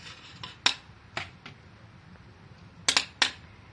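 Metal serving spoon knocking against the dishes as salad is scooped and served onto a ceramic plate: about six separate sharp clinks, with two close together near the end.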